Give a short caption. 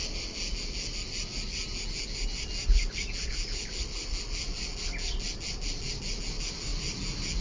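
Dense chorus of cicadas: a steady high-pitched buzz with a rapid pulsing texture that does not let up.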